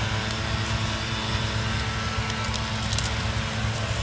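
Steady low drone of a running engine or motor, with a few faint light clicks.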